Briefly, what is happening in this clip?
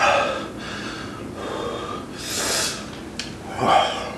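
A man breathing hard through a burning mouth, with about four heavy breaths and gasps, reacting to the heat of a Carolina Reaper–pickled egg.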